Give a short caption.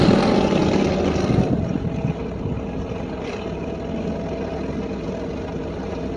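Diesel engine of a Ford 5610S tractor running steadily. It fades as the tractor moves away and grows louder again as it comes back.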